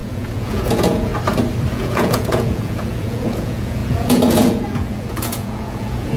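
Stainless-steel steamer frame and perforated metal sheet knocking and scraping against a stainless counter as they are lifted off a slab of freshly steamed rice cake: several separate clanks over a steady low hum.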